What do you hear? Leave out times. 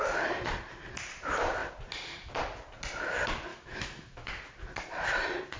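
Jumping jacks with an overhead clap.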